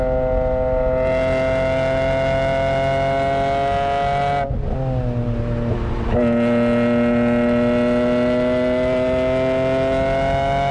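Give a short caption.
BMW E46 M3's S54 straight-six, heard from inside the cabin, running hard at high revs on track.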